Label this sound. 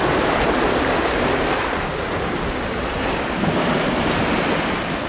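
sailboat waves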